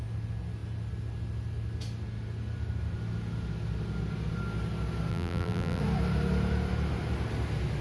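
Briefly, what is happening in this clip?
Steady low background rumble.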